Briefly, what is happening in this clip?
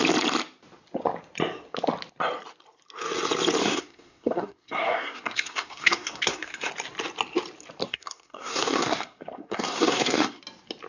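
Close-miked eating.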